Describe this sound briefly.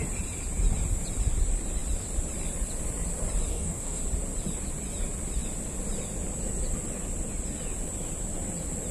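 Rural outdoor ambience: a steady high-pitched insect drone, two little clusters of short falling bird chirps, and wind rumbling on the microphone.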